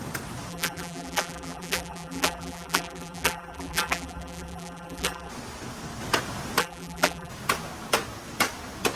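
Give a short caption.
A blade chopping bamboo.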